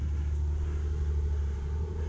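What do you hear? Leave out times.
Steady, muffled low rumble of water moving against a GoPro camera at the lake surface, heard through the camera's waterproof case, with a few faint knocks.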